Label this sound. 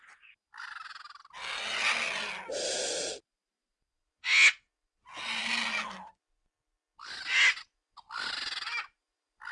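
vulture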